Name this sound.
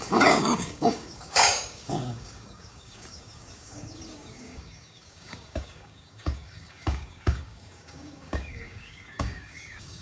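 dog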